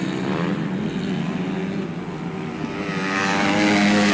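Winged sprint car engine running on a dirt oval track, growing louder as the car comes close near the end.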